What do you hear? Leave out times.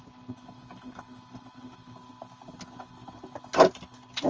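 Hands handling parts inside an opened Svarog REAL ARC-315 welding inverter: scattered light clicks, taps and rustles.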